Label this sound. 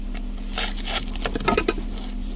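pastry crust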